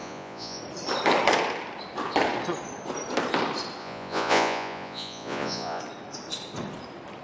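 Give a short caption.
A squash rally.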